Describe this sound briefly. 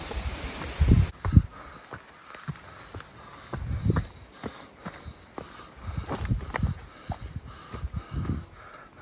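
Footsteps of a hiker in trail running shoes climbing a steep, rocky trail: irregular soft knocks and scuffs.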